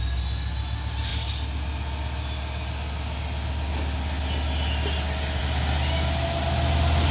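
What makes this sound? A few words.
diesel locomotive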